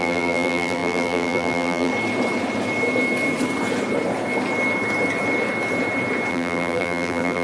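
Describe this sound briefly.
Fish-tank water circulation: a steady rush of pumped water running into the tanks, with a constant thin high whine over it.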